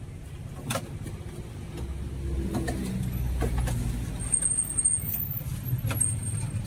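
A road vehicle's engine running close by, low and steady, growing louder about one and a half seconds in, with scattered light clinks of utensils and bowls.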